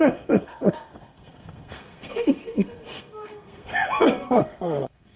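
Laughter in three bursts of short, falling "ha-ha" notes, cutting off suddenly near the end.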